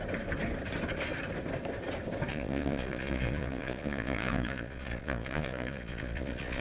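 Old four-bar hay rake clattering as it is towed across a hay field, its steel reel bars and tines rattling in a steady, busy clatter of small metallic clicks. The clatter stops abruptly near the end.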